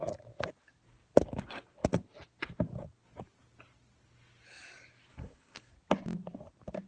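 Irregular knocks, bumps and rustles of close handling: the recording phone being brushed and jostled while a baby doll in fleece pajamas is moved about on a towel.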